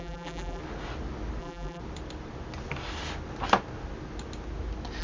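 A few sparse computer mouse clicks over low room noise. The loudest click comes about three and a half seconds in.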